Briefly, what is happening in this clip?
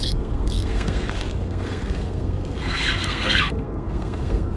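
Spinning reel being cranked to retrieve a lure.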